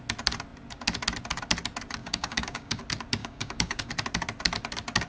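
Computer keyboard being typed on: a fast, irregular run of key clicks that stops just before the end.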